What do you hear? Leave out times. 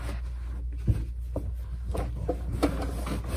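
A canvas tote bag rustling as it is handled and packed, with scattered light taps and knocks of things against the desk.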